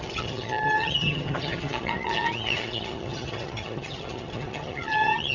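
A bird gives short chirping calls three times over a steady low hum, and a sheep starts to bleat near the end.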